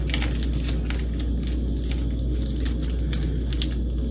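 Small clear plastic bag of screws crinkling as it is handled and opened, with scattered light clicks, over a steady low hum.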